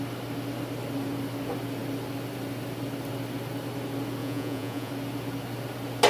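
Shop heater running with a steady hum and fan noise. Near the end come three quick, sharp knocks, about a third of a second apart, as parts are handled.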